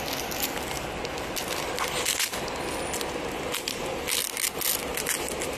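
Plastic packaging wrap crackling and tearing as it is pulled off a cardboard shipping box, in irregular crackles with the loudest about two seconds in.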